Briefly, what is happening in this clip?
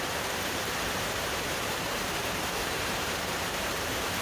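Heavy rain pouring steadily on forest trees, with strong wind, as a continuous rushing hiss.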